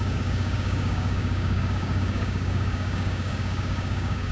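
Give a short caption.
Steady low rumble and hum of a moving JNR 12-series passenger coach, heard from inside at an open window, with a faint steady whine above it.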